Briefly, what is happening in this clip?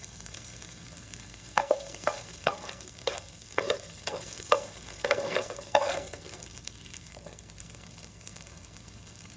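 Chinese kale sizzling in a hot frying pan while a metal spoon stirs and scrapes it, with bursts of scraping and clinking as the greens are scooped onto a plate.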